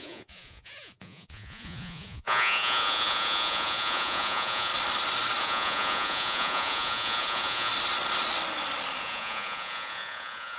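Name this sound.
power tool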